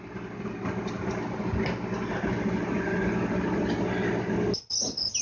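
Low, steady buzzing hum of a crowded honey bee colony in a glass observation hive. It cuts off about four and a half seconds in, and a high, pulsing insect chirping takes over.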